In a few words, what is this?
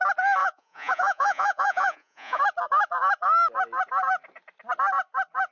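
waterfowl call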